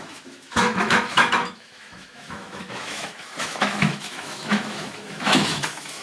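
Hands and a small plastic bucket scraping and rattling through the loose sand-and-gravel fill inside an opened cob bench, in several short bursts.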